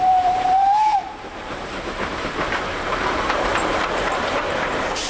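Steam whistle of NSW 30 class tank locomotive 3112 blowing one long steady note that cuts off about a second in. Then the locomotive and its carriages run past close by with a rushing rumble that builds and fades, and a short hiss near the end.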